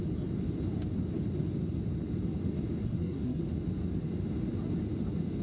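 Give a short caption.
Steady low rumble inside the cabin of a Boeing 737-400 on final approach: engine and airflow noise with the flaps fully extended for landing.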